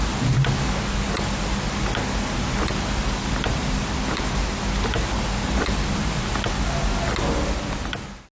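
LEGO Technic pendulum clock's escapement ticking faintly at a steady 80 beats a minute, in alternating louder and softer ticks (tick-tock). The ticking cuts off just before the end.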